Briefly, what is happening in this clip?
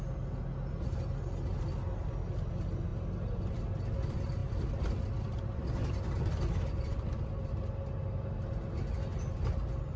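Volvo B9TL double-decker bus heard from inside the passenger saloon while driving: a steady low engine and road rumble with a steady whine running over it, and a few knocks and rattles from the interior fittings.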